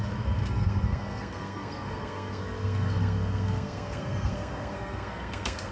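Outdoor background ambience: a low rumble that swells twice, under a faint even hiss with a few light clicks.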